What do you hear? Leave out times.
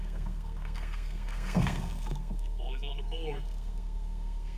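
A fish being played from a kayak on a spinning rod and reel: a steady low rumble.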